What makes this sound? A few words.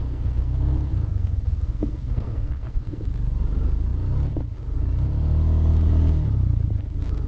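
motorcycle engine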